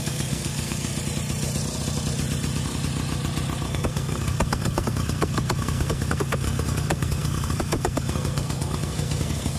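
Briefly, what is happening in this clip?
Vintage Monet-Goyon moped's small single-cylinder engine running steadily at idle.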